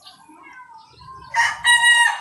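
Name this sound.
rooster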